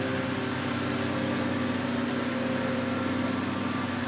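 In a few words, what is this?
hum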